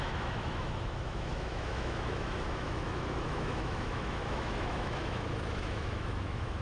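Motorbike on the move: a steady engine and road rumble, with wind on the action camera's microphone.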